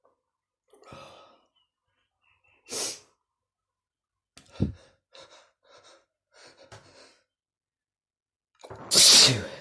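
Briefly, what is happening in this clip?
A man sneezing repeatedly in a sneezing fit, with shorter breathy gasps in between.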